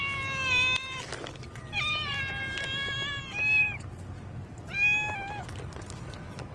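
Stray kitten meowing, begging for food: a drawn-out meow that trails off early on, then a second long meow, followed by two short ones. A steady low rumble runs underneath.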